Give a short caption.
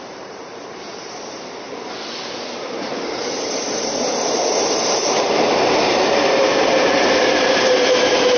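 Seoul Subway Line 2 electric train pulling into the station.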